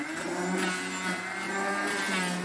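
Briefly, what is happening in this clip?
Handsaw cutting through a wooden boat plank with rapid, even strokes.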